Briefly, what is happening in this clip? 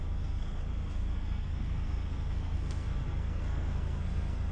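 DAF XF105's straight-six diesel engine idling, a steady low rumble heard inside the cab.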